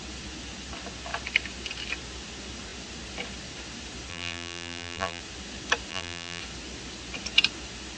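Soldering iron working solder joints on a circuit-board connector: faint, scattered small clicks and ticks, a few sharper ones in the second half, over a low steady hum.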